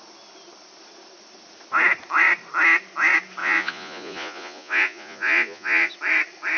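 Loud duck quacks in two runs of about five, evenly paced at roughly two or three a second, with two more near the end. A faint steady high hiss of insects lies underneath.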